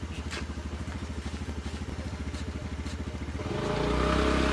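A motorcycle engine runs with a fast, even pulsing beat and gets louder about three and a half seconds in as it draws near.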